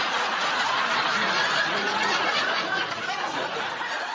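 Many people laughing at once, a dense crowd of laughter that dies away near the end.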